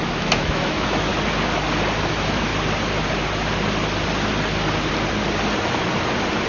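Steady rush of running water, like a small creek spilling over a low log structure.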